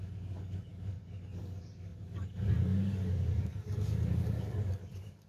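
Truck engine running, then revving harder for about two and a half seconds from a little over two seconds in, before easing back and fading near the end.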